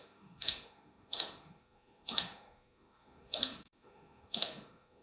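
A computer mouse button clicking six times at uneven gaps of about a second, each click placing a control point on a curve in 3D modelling software.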